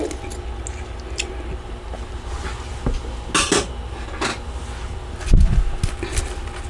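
A few sharp clicks and knocks of hard objects being handled, then one heavy thump about five and a half seconds in, the loudest sound.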